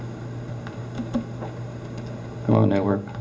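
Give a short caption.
Meeting-room sound with a steady low electrical hum and scattered light clicks and taps from a laptop being worked.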